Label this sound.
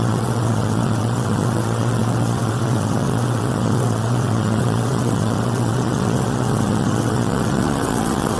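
airboat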